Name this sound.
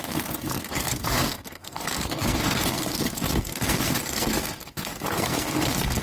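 plastic bag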